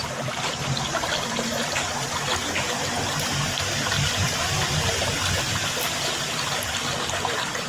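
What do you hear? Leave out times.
Steady trickle of running water, an even hiss with fine crackle throughout and a couple of short ticks.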